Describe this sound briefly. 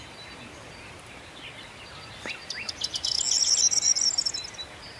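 Birds singing and chirping outdoors.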